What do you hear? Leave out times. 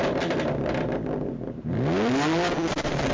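BMW M4 Competition F82's twin-turbo straight-six, breathing through an Akrapovic titanium slip-on exhaust and Evolution link pipes with the exhaust valves open, revved repeatedly at standstill.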